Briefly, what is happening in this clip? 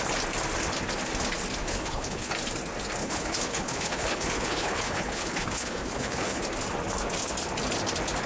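Steady rain, falling as a dense hiss with many close drops tapping sharply.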